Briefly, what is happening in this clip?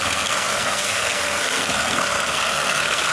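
Tractor engine running under load while its hydraulic-mounted forestry chopper's rotor drum shreds Christmas trees and debris at ground level: a steady, loud mechanical din with no let-up.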